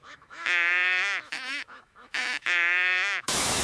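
Two long, nasal buzzing tones about a second apart, each held at one pitch and bending at its end, followed by a half-second burst of static-like hiss.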